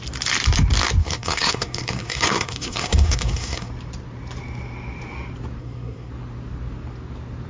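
Foil trading-card pack wrapper being torn open and crinkled by hand: a run of sharp crackling rustles that stops about three and a half seconds in.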